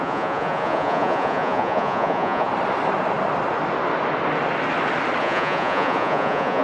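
Jet airliner engine noise as a plane passes: a steady rushing roar that builds gradually, is loudest through the middle and slowly eases off.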